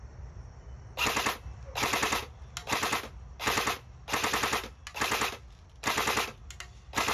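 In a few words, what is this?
airsoft gun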